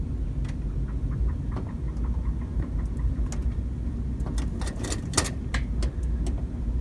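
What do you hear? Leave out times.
Northern flicker's bill tapping on window glass: scattered light ticks.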